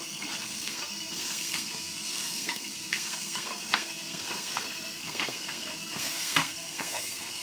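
A Siberian husky's claws clicking and tapping irregularly on a treadmill's belt as it paws and steps onto it, the sharpest tap about six and a half seconds in, over a steady background hum.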